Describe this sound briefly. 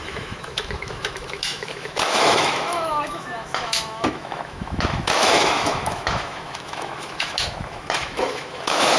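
Pistol shots fired one-handed through a stage of a shooting match.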